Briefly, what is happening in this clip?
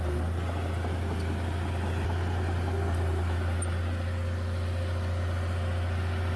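Heavy diesel earthmoving machinery running steadily under load.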